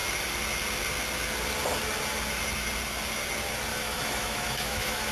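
Steady machine hum and hiss with a faint high whine, and a couple of light clicks.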